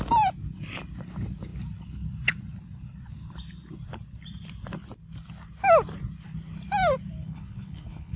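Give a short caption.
Macaques giving about four short, high-pitched calls that each fall in pitch, with a couple of sharp clicks in between.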